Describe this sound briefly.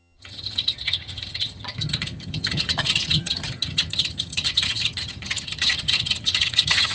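Curry leaves, dried red chillies and onions sizzling in hot oil in a large aluminium pot.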